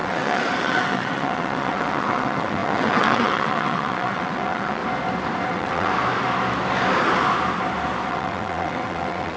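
Japanese level crossing alarm sounding its steady tone while a KiHa 40-series diesel railcar set approaches. The diesel engines run and the wheels rumble over the rails, and the low engine rumble grows louder from about six seconds in.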